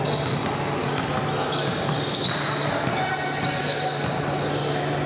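Basketball game play on a hardwood gym court: the ball bouncing and sneakers squeaking, over a steady low hum.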